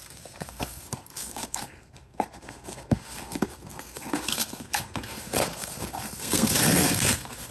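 Package being opened by hand: scattered light taps and clicks of handling, a sharper click about five seconds in, then a stretch of packaging rustling and tearing near the end.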